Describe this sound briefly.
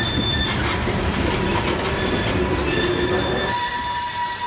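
A CSX freight train's cars rolling past close by.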